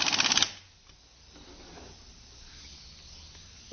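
Air-powered bottle capping machine's spinning chuck tightening a flip-top screw cap: a loud rapid clatter lasting under a second, then it stops.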